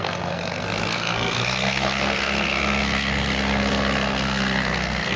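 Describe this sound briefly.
Piston engines of two vintage biplanes flying past together: a Blackburn B-2 with its four-cylinder de Havilland Gipsy Major I, and a de Havilland DH60X Moth.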